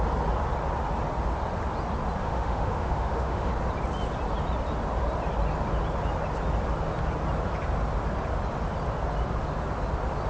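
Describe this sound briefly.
Steady low rumble of outdoor background noise.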